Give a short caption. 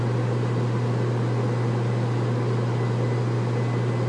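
A straw-handling machine running steadily, a constant low mechanical hum with a rushing noise over it that does not change.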